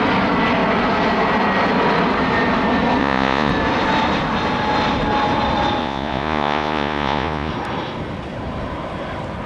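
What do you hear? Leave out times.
Airbus A320 airliner's twin IAE V2500 turbofan engines on final approach with gear down, flying past.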